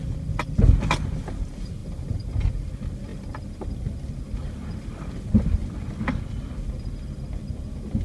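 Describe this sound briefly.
Vehicle driving slowly over a rough dirt track, heard from inside the cab: a steady low rumble with clusters of knocks and rattles as it goes over bumps.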